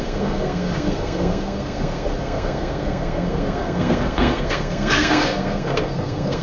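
Steady low rumble of a busy restaurant kitchen, with a couple of sharp clatters and a short hiss about five seconds in.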